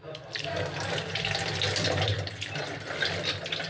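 Kitchen tap running, its stream splashing over a mango held under it and into a stainless-steel sink as the mango is washed; the water starts a moment in and runs steadily.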